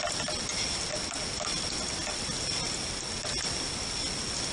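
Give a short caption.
Irregular sharp taps of raindrops falling on the wooden feeder stump and seed pile, sometimes several close together. A faint steady high whine runs behind.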